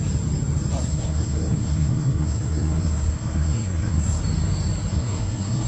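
Insects trilling steadily in the surrounding vegetation: one continuous high-pitched tone with a pulsing chirp just beneath it, over a steady low background hum.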